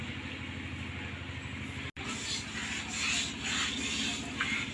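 Cow being milked by hand: short hissing squirts of milk into a steel pail, about two to three a second, starting about two seconds in. A steady low engine-like hum runs underneath.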